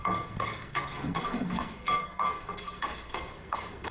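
Wooden spatula stirring dried red chillies as they dry-roast in a non-stick frying pan: about three knocks and scrapes a second against the pan, each with a short metallic ring.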